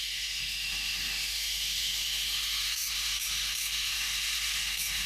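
A 1984 Tomy Dingbot toy robot's small battery motor running its freshly greased plastic gear train: a steady whir, with a few sharp clicks in the second half.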